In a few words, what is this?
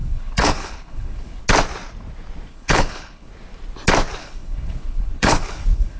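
pistol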